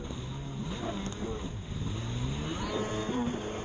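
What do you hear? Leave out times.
Stand-up racing jet ski engine revving, its pitch climbing and dropping again and again as the ski crosses rough, choppy water, over a steady hiss of spray and wind.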